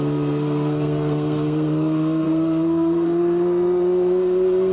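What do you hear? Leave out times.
BMW S1000XR's inline-four engine running under way on the road.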